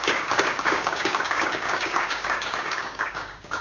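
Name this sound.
audience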